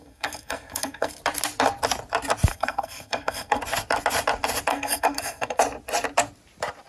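Screwdriver turning out the screws that hold a diecast model car to its plastic display base: a quick run of small sharp clicks and ticks from about half a second in, stopping shortly before the end.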